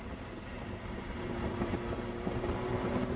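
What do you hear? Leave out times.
Car engine heard from inside the cabin at speed on a racetrack, its pitch climbing slowly in long pulls over steady road and wind noise.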